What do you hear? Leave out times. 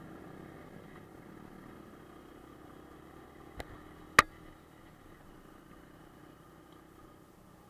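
Kawasaki KLX dirt bike's single-cylinder four-stroke engine running.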